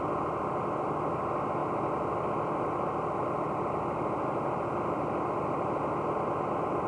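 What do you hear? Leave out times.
Steady drone of an engine running at idle.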